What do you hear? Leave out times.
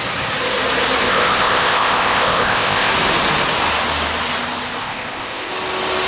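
Heavy Scania show trucks driving past one after another, their diesel engines running loud through the exhausts, with tyres hissing on the wet road.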